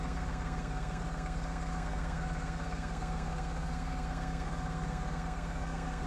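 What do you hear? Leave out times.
Steady electric motor hum of woodworking shop machinery running.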